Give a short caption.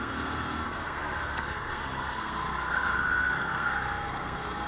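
Racing kart engine running at race pace, heard from the kart's own onboard camera, its pitch climbing as the kart accelerates and dropping as it slows for corners, with a few brief louder surges.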